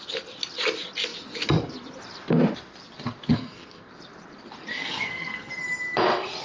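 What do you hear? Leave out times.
Knife cutting up a raw turkey on a wooden cutting board: irregular sharp knocks and cracks as the blade strikes the board and breaks through joints, with quieter slicing and handling of the meat in between.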